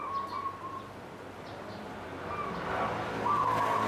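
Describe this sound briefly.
Zebra dove (perkutut) cooing.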